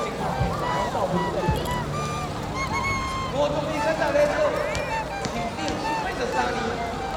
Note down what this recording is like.
Politicians speech, Children are playing a game, Rode NT4+Zoom H4n